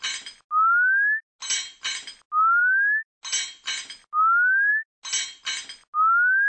Cỗ Máy Hoạt Hình
Audacity:
• Copy 1 from 1.619s to 2.030s
• Copy 2 from 5.480s to 5.879s
• Create→Add New→Stereo track (right)
• Paste copy 1 (at 0.000s)
• Paste Copy 2 (at 0.410s)
• Generate→Silence… (at end: 0.810s)
Duration: 00h 00m 00.100s
• Generate→Chirp... (at 0.910s)
- Waveform: Sine
- Start
Frequency: 1200
Amplitude: 0.7
- End
Frequency: 1800
Amplitude: 0.4
- Interpolation: Linear
- Duration 00h 00m 00.700s
• Effect→Fade In (from 0.910s to 0.982s)
• Effect→Fade Out (from 1.540s to 1.610s)
• Generate→Silence… (at end:1.610s)
Duration: 00h 00m 00.200s
• Effect→Repeat
Number of repeats to add: 9